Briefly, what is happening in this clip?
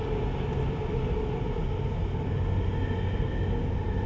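Toyo Rapid Railway 2000 series electric train running between stations, heard from inside the car in a subway tunnel.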